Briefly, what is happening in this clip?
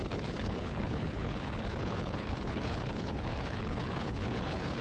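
Heavy wind rushing over the microphone of a Kawasaki Ninja ZX-10R at riding speed, with the bike's inline-four engine running underneath at a fairly steady pitch that drifts slowly up and down.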